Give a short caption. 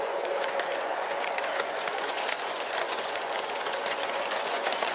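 Lionel Rock Island Rocket O-gauge toy train rolling on FasTrack, heard up close from on board the moving train. It makes a steady rolling hiss and rumble, with rapid, irregular clicks from the wheels over the track.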